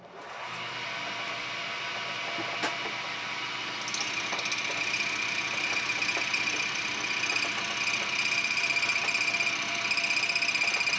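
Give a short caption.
1981 Lantaine LAM-350H metal lathe running a half-inch two-flute end mill in its chuck, milling the top off a cast-iron half nut holder. Steady machine whine throughout.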